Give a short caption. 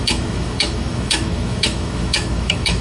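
A clock ticking steadily.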